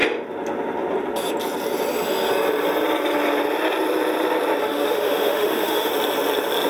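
Half-century-old DoAll contour bandsaw cutting through metal bar stock, a steady rasping saw noise. The sound brightens about a second in.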